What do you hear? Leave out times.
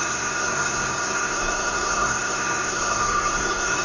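A steady electrical hum and whine, several unchanging tones sounding at once, with a few faint ticks.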